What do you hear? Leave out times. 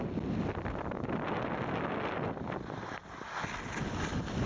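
Wind rushing and buffeting over the microphone of a camera carried by a skier moving downhill, mixed with the hiss of skis sliding on packed snow.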